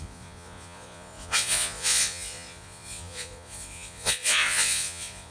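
Pieces of freshly made wood charcoal (biochar) being broken by hand: two sharp, glassy clinks with a brief crackle after each, nearly three seconds apart. The glass-like sound on breaking is the sign of thoroughly carbonised charcoal.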